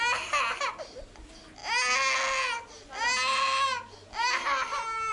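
A toddler crying, four loud wailing cries of about a second each with short catches of breath between, the last one drawn out and falling in pitch.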